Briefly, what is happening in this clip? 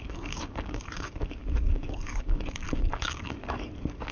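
Close-miked chewing and biting of chewy spicy Korean rice cakes (tteokbokki).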